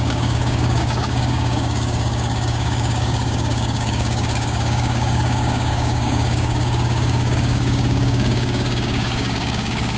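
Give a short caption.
Tata Hitachi mini excavator's diesel engine running steadily as it digs.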